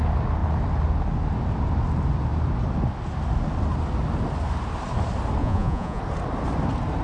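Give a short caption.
Steady road traffic noise with a heavy low rumble and no distinct events.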